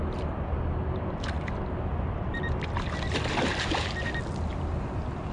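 Water sloshing and gurgling against a kayak hull over a steady low rumble. A few sharp knocks, and a short burst of splashing noise about halfway through.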